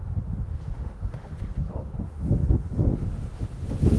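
Wind and handling noise on a phone microphone: irregular low rumbling and knocks, heavier in the second half, with faint muffled voices.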